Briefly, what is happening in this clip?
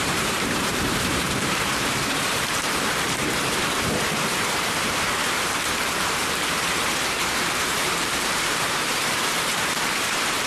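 Steady heavy rain.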